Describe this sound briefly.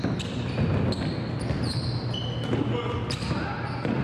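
A basketball game in a gym: a ball bouncing repeatedly on a hardwood court, with short high sneaker squeaks and indistinct shouts from players and onlookers echoing in the hall, over a steady low hum.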